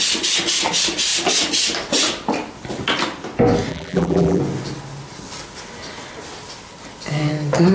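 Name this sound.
spray bottle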